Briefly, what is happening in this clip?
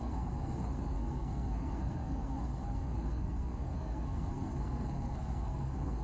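Steady in-flight drone of a Piper Cherokee Six's 300 hp six-cylinder Lycoming engine and three-blade propeller in a climb, mixed with wind noise on a camera mounted outside the airplane.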